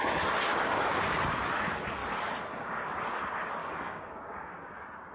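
Metis-M anti-tank guided missile in flight after launch, its rocket motor hissing loudly at first and fading steadily as it flies away.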